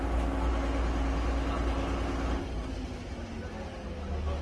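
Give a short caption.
Diesel engine of a Venetian vaporetto water bus running underway, a steady low drone heard from its open deck.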